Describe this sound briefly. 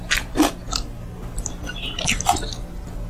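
Close-miked chewing and crunching of food eaten by hand.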